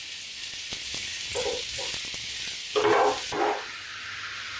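Sliced mushrooms sizzling steadily in hot oil in a frying pan. A wooden spatula stirs and scrapes them in two short spells, about one and a half seconds in and again around three seconds.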